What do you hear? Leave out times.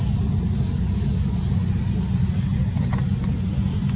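Baby macaque crying.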